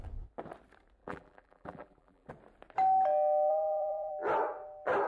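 A two-note doorbell chime rings about halfway through, a higher note then a lower one, both ringing on and fading. Then a dog barks three times, loudly.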